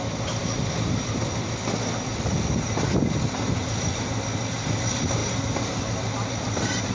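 Pakistan Railways HGMU-30 diesel-electric locomotive hauling a passenger train at speed, heard from the coach just behind it: a steady low engine drone over the running noise of wheels on rail.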